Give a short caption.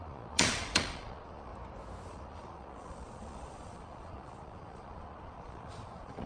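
Hand-cranked wire cut-out tool, suction-mounted on the glass, being wound so its cutting wire saws through the glass adhesive: scattered clicks.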